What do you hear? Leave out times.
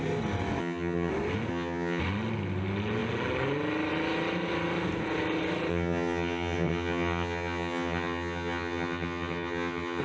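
Demolition derby car engines revving up and dropping back over and over, several engines at once, heard from inside a stripped derby car's cabin, with a few short knocks.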